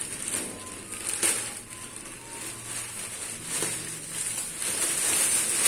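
Thin plastic bag crinkling and rustling as hands work at untying its knot, with a few sharper crackles, getting louder near the end.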